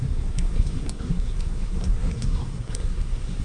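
A series of light computer mouse clicks, roughly two a second and unevenly spaced, over a steady low room hum.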